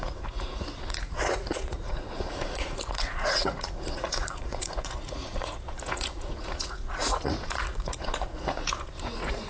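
Close-miked chewing of a mouthful of rice and curry eaten by hand, with irregular wet smacks and clicks.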